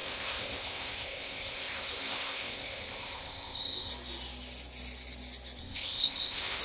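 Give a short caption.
GTAW (TIG) welding arc hissing steadily over a welding machine's hum during a downhill root pass across an oversized gap.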